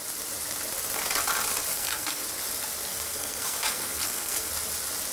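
Steady frying sizzle from hake burgers on a grill pan and shredded cabbage in a pan of hot oil, with a few short crisp snaps as a knife cuts cabbage over the pan.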